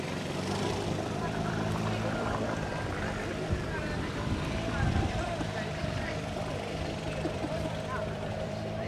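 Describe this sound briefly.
A motor running steadily throughout, with indistinct voices over it.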